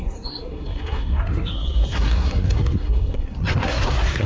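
Steady low rumble of water and wind around a bass boat while a hooked largemouth bass is played on the line, with a short splash just before four seconds in as the fish thrashes at the surface.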